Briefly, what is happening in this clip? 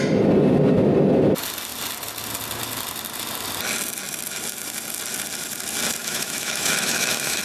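Propane gas forge burner roaring steadily, with a few metallic clinks.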